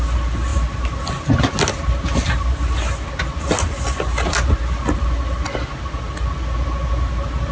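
Irregular faint clicks and taps of hard plastic as a cat squirms and paws inside a red ring-shaped plastic cat toy, over a steady faint hum.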